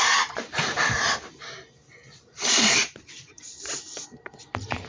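Phone handling noise: several short bursts of rustling, the loudest about two and a half seconds in, then a few sharp clicks as the phone is moved.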